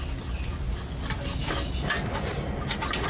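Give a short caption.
Ratchet and socket clicking in short runs as bolts on a 2006 Honda Odyssey's driveshaft bearing and exhaust heat shield are turned.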